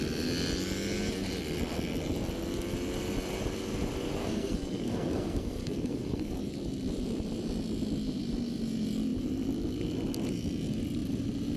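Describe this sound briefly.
Small 70cc racing scooter engine revving hard through a lap. Its pitch climbs and drops again and again with throttle and gear changes, over a constant rush of wind on the microphone.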